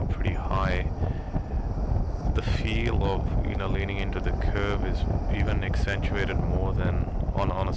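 A man talking over loud wind buffeting on the microphone and the running V-twin engine of a Suzuki V-Strom 650 motorcycle on the move.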